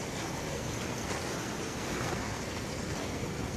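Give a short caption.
Steady, loud rushing noise of wind on the microphone mixed with the flooded river's water.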